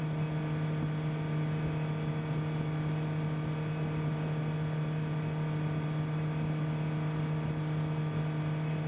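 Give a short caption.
Motorboat engine running at a steady cruising speed, an even, unchanging hum with one strong low tone and several higher ones above it.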